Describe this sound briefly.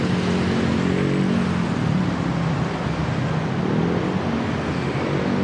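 Busy city road traffic: cars, buses and trucks running along a multi-lane street, a steady rush of engines and tyres.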